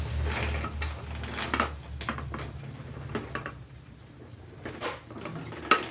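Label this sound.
printing press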